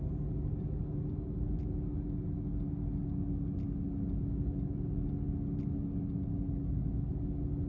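Steady road and engine drone of a car cruising at highway speed, heard inside the cabin: a low rumble with a constant hum. Faint clicks come about every two seconds.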